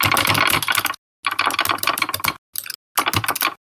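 Typing on a computer keyboard: quick runs of key clicks broken by a few short pauses.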